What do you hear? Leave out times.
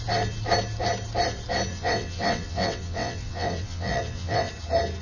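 Threaded metal nose plug being unscrewed from a 155 mm practice projectile's fuze well.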